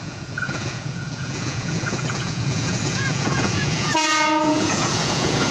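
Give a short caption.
Electric commuter trains of the ex-JR 203/205 series running on the line: rumble and wheel-on-rail noise building as a train approaches.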